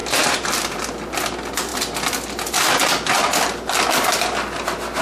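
Plastic bag of shredded cheddar cheese crinkling and rustling as it is handled and opened, a string of irregular crackles.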